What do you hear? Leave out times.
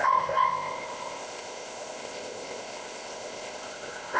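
A dog barking in short, sharp barks.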